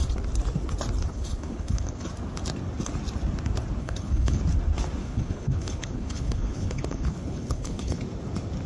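Horses walking through dry leaf litter and dead fall, their hooves crunching leaves and snapping twigs in irregular steps, over a low rumble.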